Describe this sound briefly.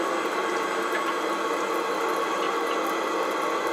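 Meat-filled yeast-dough pies (belyashi) frying in oil in a wok: a steady, dense crackling sizzle, with a steady hum underneath.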